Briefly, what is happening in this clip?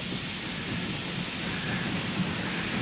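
Train sounds from a film soundtrack: a steady hiss over a low, even drone.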